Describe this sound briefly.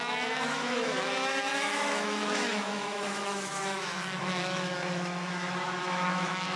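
A pack of four-cylinder compact race cars racing together on a short oval. Several engines overlap, their notes rising and falling as the cars pass.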